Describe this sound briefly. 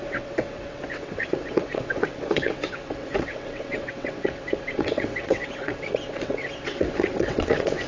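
Young coturnix quail chicks chittering and shuffling about in wood shavings: frequent small clicks and rustles with soft, short chirps, over a faint steady hum.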